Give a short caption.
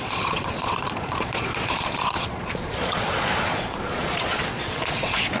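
Brass faucet handle on a rod being swished in a plastic cup of baking soda and water to neutralise solder flux acid: many small, irregular clicks and taps of metal against the cup, with faint liquid sounds.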